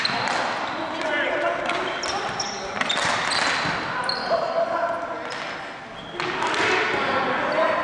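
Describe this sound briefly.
Ball hockey play on a gymnasium floor: repeated sharp clacks of sticks on the ball and the hard floor, with players shouting.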